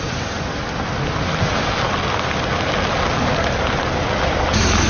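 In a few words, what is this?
truck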